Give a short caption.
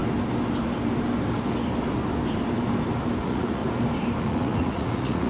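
Crickets chirping in a steady, unbroken high-pitched chorus, over a low steady hum.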